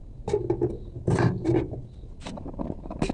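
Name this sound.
coconut shell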